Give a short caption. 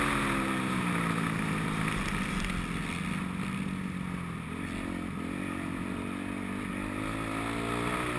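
Motocross bike engine ridden hard, its pitch climbing and falling over and over with throttle and gear changes.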